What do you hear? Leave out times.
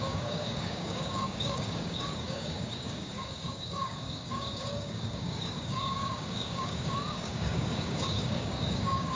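Outdoor night ambience.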